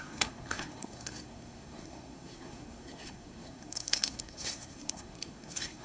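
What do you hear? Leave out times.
Clear glitter slime squeezed and stretched by hand, giving scattered sticky clicks and small pops.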